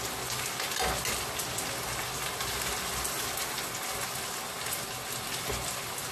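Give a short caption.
Sliced onions, tomato and bell peppers sizzling steadily as they fry in a pan.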